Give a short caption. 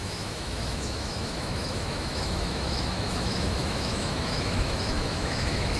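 Outdoor nature ambience.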